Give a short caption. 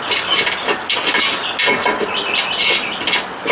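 Bolts, nuts and washers being fitted by hand to a steel front lower crossbar under a car, making irregular metallic clicks and taps.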